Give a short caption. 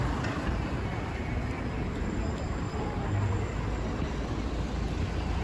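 Street traffic ambience: a steady low rumble of passing cars, with voices of passers-by and a couple of brief knocks.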